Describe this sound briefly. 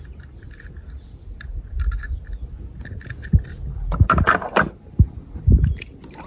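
Water splashing, sloshing and dripping in irregular bursts as toy cars are dropped into and moved through a pool of water.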